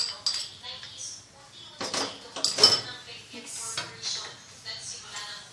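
A wooden spoon and bowl knocking and clinking against a steel pot as chocolate chips are scraped in, with two louder knocks about two and two and a half seconds in.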